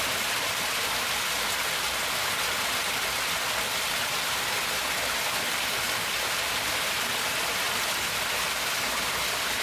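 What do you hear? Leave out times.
Small waterfall on Preston Creek pouring between boulders into a rock pool, heard close: a loud, steady hiss and splash of falling water.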